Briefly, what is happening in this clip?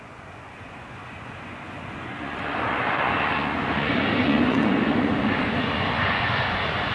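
Boeing 767-300ER's twin jet engines during its landing roll.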